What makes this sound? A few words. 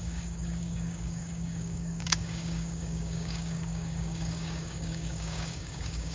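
pruning shears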